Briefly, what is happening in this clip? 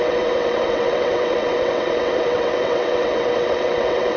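Helicopter engine and rotor running in flight: a constant drone with a few high tones held over a hiss.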